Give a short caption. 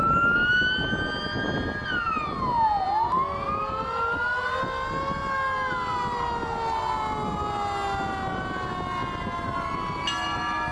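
Several emergency vehicle sirens wailing at once and out of step, their pitches sweeping down and up in overlapping cycles.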